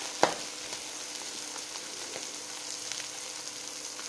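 Beef and bacon patties sizzling in an electric frypan, the fat bubbling with a steady hiss and scattered small pops. One sharp click sounds about half a second in.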